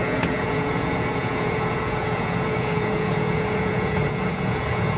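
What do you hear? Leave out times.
Steady hum of kitchen machinery, with sharp metallic clicks and taps of a fork and pie tins against a steel sheet tray as pie edges are crimped.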